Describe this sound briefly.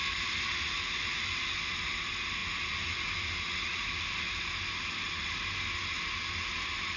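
Industrial welding robots at work on a car body panel: a steady hiss with a thin, constant high whine.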